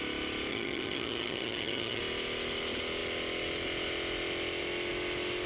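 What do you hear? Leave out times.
Rock racer's engine at full throttle, heard from inside the car.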